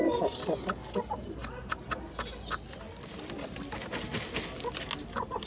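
Hen giving a short cluck at the start, then a string of sharp taps and scratching as she pecks and scratches at an egg in her dusty nest.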